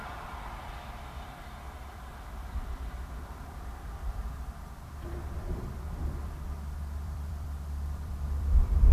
Ringaudai, Lithuania - Under a highway bridge
Highway bridge, recorded from below. Bridge structure is bumping and reverberating from the traffic passing by above and below the bridge. Recorded with ZOOM H5.
1 May 2020, 12:00